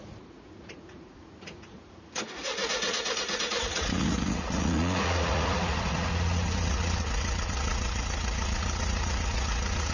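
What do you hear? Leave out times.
VW T2 camper's air-cooled flat-four engine with a JK Stainless single quiet-pack exhaust, heard from the rear bumper near the tailpipe.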